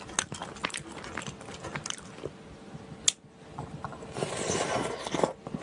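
Close-miked chewing and wet mouth sounds of someone eating spicy stir-fried gopchang with chewy Chinese glass noodles and rice cakes, with one sharp click about three seconds in. A longer, louder slurp of noodles follows between about four and five and a half seconds in.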